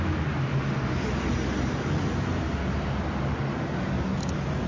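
A steady low mechanical rumble, like a motor or traffic running close by, is the loudest sound throughout. Over it come a few light clicks as the plastic latch of a GoPro waterproof housing is unclipped and the housing is opened.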